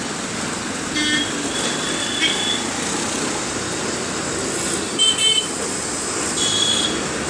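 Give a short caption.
Busy city street traffic heard from a moving bus: a steady engine and road noise.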